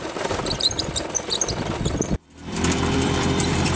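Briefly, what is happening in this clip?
Small tracked military robot driving on a dirt road, its tracks clicking and squeaking over a low motor rumble. After an abrupt cut, a steady, even mechanical hum from a tracked robotic vehicle running in place.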